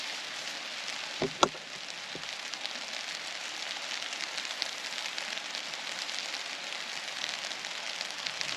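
Steady hiss and patter of water, with two sharp knocks close together about a second in.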